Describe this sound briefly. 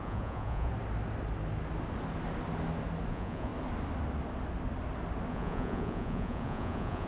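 Street traffic: a steady wash of passing vehicles with a low engine hum underneath.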